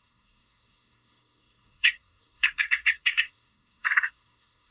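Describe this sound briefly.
Steady high-pitched drone of insects in a jungle chorus.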